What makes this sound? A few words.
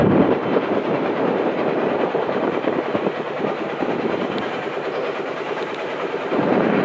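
boat engine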